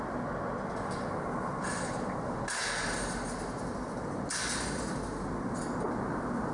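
Bangs from a supermarket goods yard where home delivery vans are being loaded: a sharp bang about two and a half seconds in, a smaller one just under two seconds later, and a faint knock near the end, over a steady low background hum.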